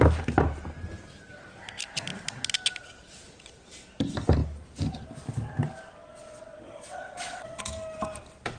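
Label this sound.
hand tools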